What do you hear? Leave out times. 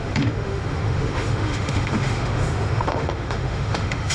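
Food-prep handling noises: scattered clicks, knocks and clinks of utensils and bowls being moved about, over a steady low hum, with voices in the background.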